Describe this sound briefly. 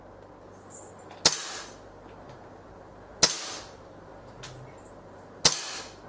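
Umarex-made Colt M45 CQBP CO2 blowback BB pistol firing single semi-automatic shots.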